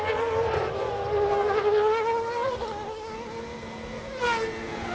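Formula One car engine screaming at high revs, heard through an onboard camera; its pitch wavers and rises and falls, then drops sharply near the end.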